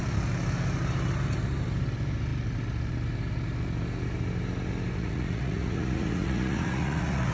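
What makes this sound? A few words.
ATV engine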